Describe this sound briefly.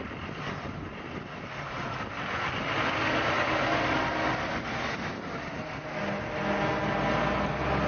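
Heavy diesel trucks driving past one after another, their engines swelling and fading as each goes by.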